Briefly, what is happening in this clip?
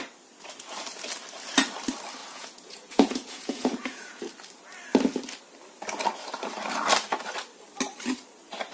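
Cardboard box and plastic packaging being handled during unboxing: irregular rustling and crinkling as the contents are pulled out, broken by sharp knocks and clicks.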